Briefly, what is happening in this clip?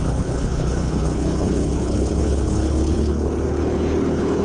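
Small gasoline engine of a mini bike running under way, with wind noise on the microphone.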